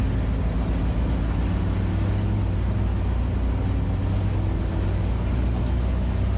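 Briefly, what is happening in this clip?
Four-cylinder race car engine heard from inside the stripped cabin, driven hard, its pitch rising and falling over and over as the driver works the throttle.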